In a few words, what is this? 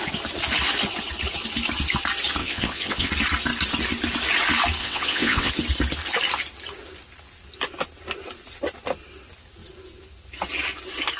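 sponge squeezing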